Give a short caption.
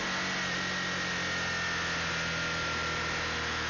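Honda Varadero V-twin motorcycle engine pulling through a series of bends, its note rising and falling with the throttle, with a few step changes in pitch, over a steady rush of wind noise.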